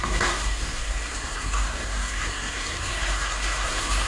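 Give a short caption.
Sardines and tomato slices in sauce sizzling and bubbling in a wok.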